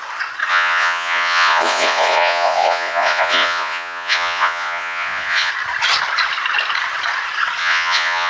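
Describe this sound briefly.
Skis hissing and scraping over packed snow on a downhill run, a steady rushing noise that rises and falls with the turns.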